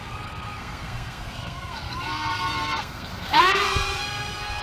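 Small electric motors and propellers of a foam RC model C-17 whining in flight, coming and going as it flies around, its pitch shifting between passes. The whine is loudest on a close pass about three and a half seconds in.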